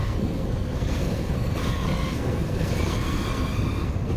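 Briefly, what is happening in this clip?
Motorcycle riding along a road: steady engine and road rumble, loud and constant, with faint higher tones from the traffic coming and going above it.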